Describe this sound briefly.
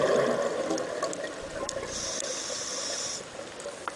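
Scuba diver breathing through a regulator underwater.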